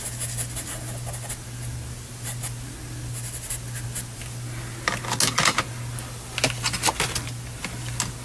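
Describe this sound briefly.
Colored pencil scratching on stamped cardstock in quick, short strokes, with scattered small clicks and taps of the pencil tip on the card. A faint steady hum runs underneath.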